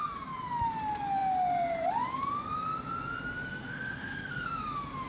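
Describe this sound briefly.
Emergency-vehicle siren on wail, heard from inside the cab of the responding vehicle.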